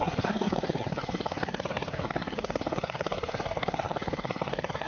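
NH90 NFH twin-turbine helicopter hovering, its four-bladed main rotor beating in a rapid, steady pulse over a low engine hum.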